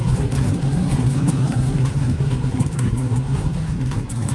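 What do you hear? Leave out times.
Car engine idling steadily, a loud, even low drone with no clear revs.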